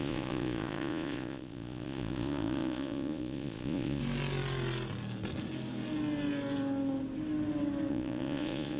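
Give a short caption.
Race cars accelerating hard past the trackside, one after another, their engine notes climbing through the gears and dropping at each upshift, with several cars overlapping at times.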